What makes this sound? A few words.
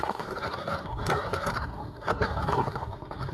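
bicycle bell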